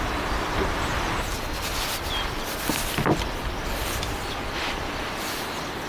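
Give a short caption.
Kitchen knife slicing through a block of cheese onto a wooden cutting board.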